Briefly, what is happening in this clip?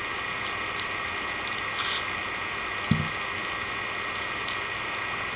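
Small terrier gnawing and biting at a Granny Smith apple: scattered small crunches and scrapes of teeth on the skin over a steady background hum.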